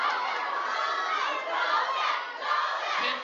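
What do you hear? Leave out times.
A crowd of fans shouting and cheering together, many high voices overlapping.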